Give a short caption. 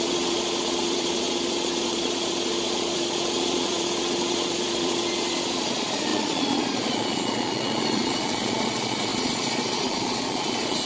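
Electric table saw ripping a board.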